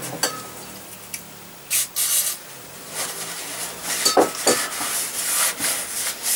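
Paper towel rubbing and scrubbing inside a Honda CX500's aluminium crankcase in irregular strokes, wiping off burnt oil residue loosened with carb cleaner. There is a sharp knock about four and a half seconds in.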